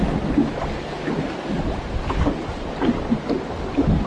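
Small waves lapping and slapping against a boat hull in irregular little splashes, with wind buffeting the microphone.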